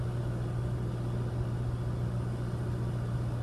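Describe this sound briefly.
Freight train of tank cars creeping past at walking pace, under a steady low engine-like drone that holds level throughout.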